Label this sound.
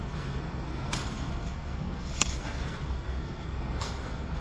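ball kicks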